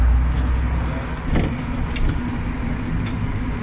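City bus in motion: a steady low engine and road rumble, with a few light clicks and rattles.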